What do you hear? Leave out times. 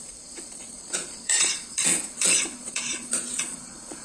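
Metal spoon and fork clinking and scraping against a ceramic plate while scooping corn kernels.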